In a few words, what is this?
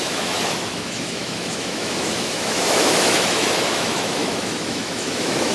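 sea waves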